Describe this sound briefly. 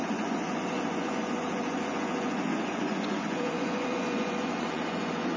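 Tata Hitachi EX110 Super excavator's diesel engine running steadily at an even speed.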